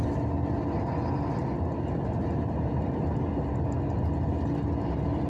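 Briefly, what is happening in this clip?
Steady engine and tyre rumble heard from inside a vehicle's cab while driving at speed on a paved highway, with a faint hum running through it.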